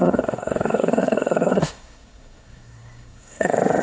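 Pomeranian grumbling in a long, pulsing growl-like voice that stops about two seconds in, then a second grumble starting shortly before the end.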